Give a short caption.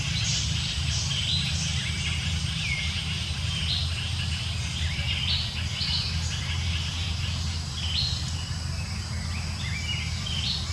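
Small birds chirping in short, repeated calls over a steady low rumble.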